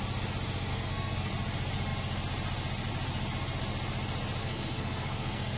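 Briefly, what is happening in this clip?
Large 36-inch band sawmill running steadily as its blade rips through a wadang log, a constant machine drone with no breaks.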